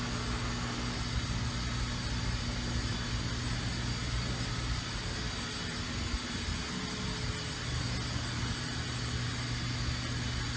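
A steady low mechanical hum, like a motor or engine running, with a brief dropout just after the start and a short rising-and-falling pitch glide near the end.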